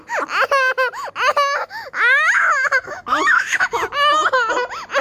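A toddler and a woman laughing loudly together in quick, high-pitched bursts.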